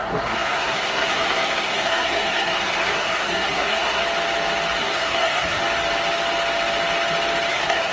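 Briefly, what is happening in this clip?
Drill press running with a steady motor hum while its bit bores into a wooden cutting board.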